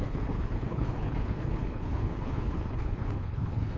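Honda CB500X parallel-twin motorcycle under way at a steady cruise: an even engine drone with road noise, heard from the bike's own camera.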